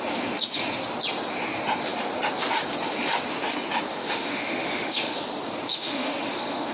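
Eurasian tree sparrows chirping: a few short, high chirps scattered across several seconds, some in quick pairs, over faint steady background noise.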